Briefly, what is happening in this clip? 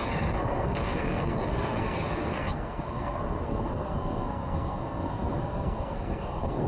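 Wind rushing over the camera microphone and longboard wheels rolling on asphalt during a fast downhill run, a steady rushing noise.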